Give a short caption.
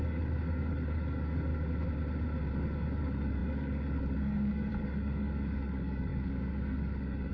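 Sportbike engine idling steadily in the pit garage.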